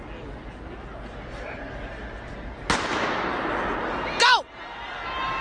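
A starting pistol fires once about halfway through, a sharp crack that rings out through a large indoor hall over steady crowd murmur. A loud shout with falling pitch follows about a second and a half later.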